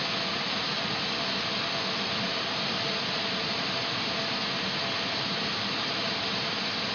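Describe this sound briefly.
Handheld propane torch burning with a steady hiss, its flame held inside a waste-oil furnace's fire pot to heat and light diesel.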